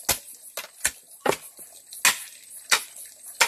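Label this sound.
knocking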